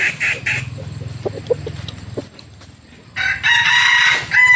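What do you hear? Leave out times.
Red junglefowl roosters clucking in quick, rattling runs, with two louder crows.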